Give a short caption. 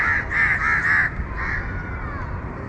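Crows cawing in three bouts of rapid, repeated caws.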